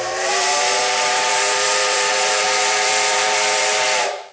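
A steam locomotive's whistle blows one long blast, several tones sounding together over a strong hiss of escaping steam. The pitch rises slightly as it starts, and the blast cuts off abruptly about four seconds in.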